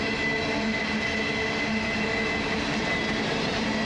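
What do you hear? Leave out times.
Empty coal cars of a long freight train rolling past at trackside: a steady rumble and rattle of wheels on rail, with a steady high squeal running over it.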